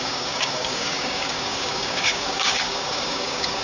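A utensil mixing fettuccine Alfredo in a large pan: a few soft, wet squishes and light clicks, most of them between two and three seconds in, over a steady low hiss.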